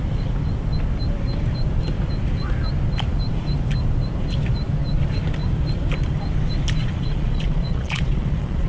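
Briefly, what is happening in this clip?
Tomatoes being picked by hand from staked vines: scattered snaps and rustles of stems and leaves.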